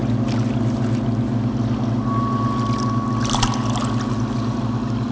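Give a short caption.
Low, steady drone of a riverboat's engine, a deep hum made of several held tones.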